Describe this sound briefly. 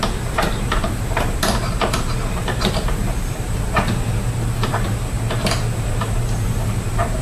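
Light, irregular metallic clicks and taps from a socket wrench being worked by hand onto a hard-to-reach 10 mm bolt in an engine bay.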